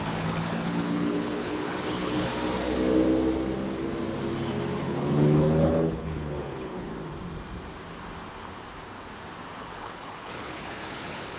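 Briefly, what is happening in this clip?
City street traffic as picked up by a Deity V-Mic D3 on-camera microphone: a steady wash of cars driving past.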